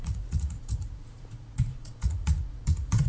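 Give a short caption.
Typing on a computer keyboard.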